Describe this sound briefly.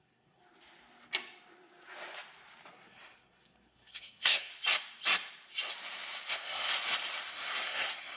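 Aerosol brake cleaner sprayed through its straw onto a rear brake caliper.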